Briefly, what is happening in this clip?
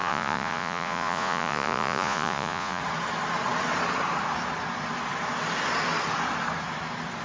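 Metro train running.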